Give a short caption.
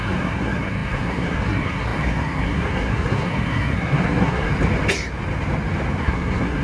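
Hankyu 7300 series electric train running at speed: a steady rumble of wheels and running gear, with steady high tones from its Toyo IGBT-VVVF inverter and traction motors.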